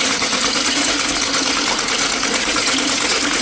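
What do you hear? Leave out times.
Small electric motor in a toy engine model running steadily, belt-driving a miniature water pump, with a fast, even, buzzing rattle.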